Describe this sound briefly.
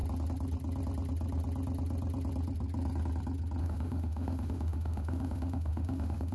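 Victory Freedom 106 V-twin motorcycle engine idling steadily with a tick, which the owner suspects comes from bad lifters.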